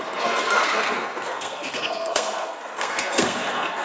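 Badminton rackets striking the shuttlecock during a doubles rally: several sharp hits a second or so apart, the clearest about two and a half and three and a half seconds in, over the steady background noise of a large sports hall.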